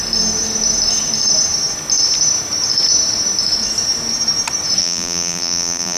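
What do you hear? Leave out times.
Steady, high-pitched shimmering chirr that runs without a break.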